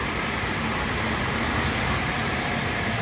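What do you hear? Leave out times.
Ambulance siren on a slow wail.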